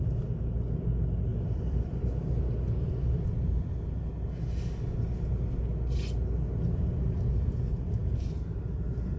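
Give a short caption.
Steady low rumble of road and engine noise inside the cabin of a moving Mahindra XUV300, with a few faint clicks.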